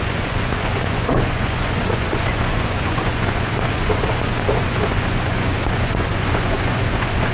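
Steady hiss and crackle of an old film soundtrack, with a low steady hum under it and a few faint clicks.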